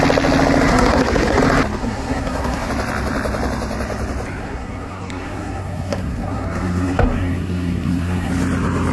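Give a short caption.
Small helicopter coming in low and landing.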